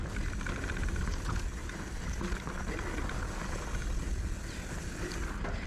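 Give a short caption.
Mountain bike riding fast down a dirt trail: wind buffeting the microphone with a heavy low rumble, tyres on loose ground and the bike rattling and clattering over rough terrain.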